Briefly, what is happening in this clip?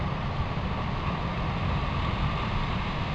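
Steady hiss with a low rumble underneath, the background noise of a trail camera's microphone, with no calls or other distinct sounds.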